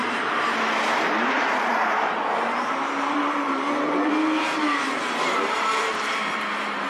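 Honda T360 kei truck's small four-cylinder engine revving through a gymkhana run: it rises in pitch about a second in, holds, then eases off about four and a half seconds in. There is a swell of tyre scrub about one and a half seconds in.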